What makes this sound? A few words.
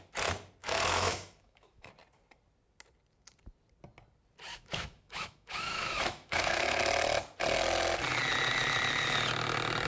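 impact driver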